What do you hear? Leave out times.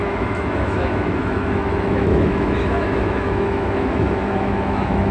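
Running sound from inside a 415 series electric train car, MoHa 415-1517. Its MT54 DC traction motors and gearing hum at a steady pitch while the train runs at constant speed, over a low rumble of wheels on track, with a few knocks.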